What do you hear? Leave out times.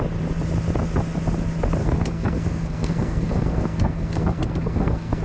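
Motorboat engine running at a steady speed while towing a water-skier, a constant low drone, with wind buffeting the microphone and the rush of the wake.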